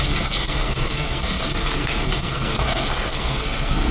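Sliced red onion frying in oil in a kadai: a faint, steady sizzle with scattered irregular crackles.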